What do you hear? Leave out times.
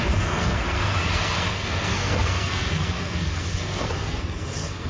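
Jeep Renegade Trailhawk compact SUV driving off up a loose sandy slope, its engine running under load and growing fainter as it moves away.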